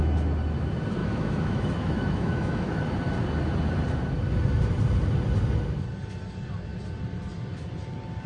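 Airliner cabin noise in flight: a steady, loud rumble of engines and airflow, which drops abruptly about five and a half seconds in.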